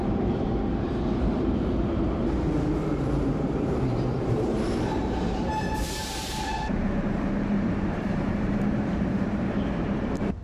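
Metro train at a station platform, a loud steady running noise with a shifting motor whine and wheel noise. A loud hiss breaks in about five and a half seconds in and lasts about a second. The noise cuts off suddenly near the end.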